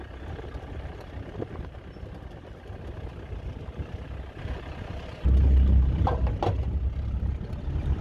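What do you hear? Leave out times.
Moving vehicle's engine and road noise heard from inside with the side window open, with wind rumbling on the microphone.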